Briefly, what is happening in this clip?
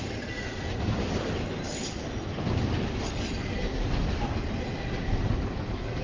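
Freight train of double-stack container cars and tank cars rolling past close by. It makes a steady rumble with wheels clacking over the rail joints, and brief high squeals now and then.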